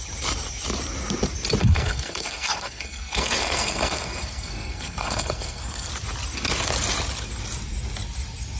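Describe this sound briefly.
Hand pruning shears snipping small branches on a young durian tree: about five sharp snips spread through, with leaves and twigs rustling between them.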